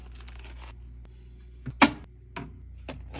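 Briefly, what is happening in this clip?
Food containers and clear plastic bins being set down on refrigerator shelves: a run of irregular knocks and clunks over a steady low hum.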